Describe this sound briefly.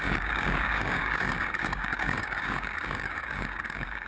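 String trimmer fitted with a Weedshark Pro cutting head running steadily while it cuts grass and weeds along a concrete edge.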